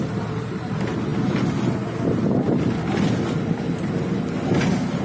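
Steady noise of a vehicle travelling across a bridge, mixed with wind buffeting the microphone.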